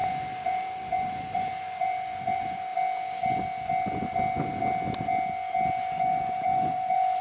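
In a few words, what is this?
crossing bell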